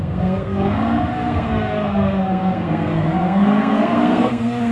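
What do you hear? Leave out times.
Historic rally car's engine driven hard, its pitch climbing and dropping again and again with throttle lifts and gear changes as it takes a tight hairpin and accelerates away uphill.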